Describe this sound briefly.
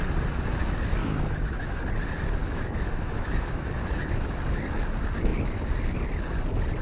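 Wind rushing over an action-camera microphone on a moving bicycle, with the hum of wide 700x45c tyres on pavement. A wavering whine drifts lower and the noise eases as the bike slows.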